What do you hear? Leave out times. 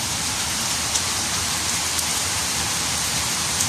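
Steady summer rain falling on trees, grass and pavement: an even hiss with now and then a single close drop ticking.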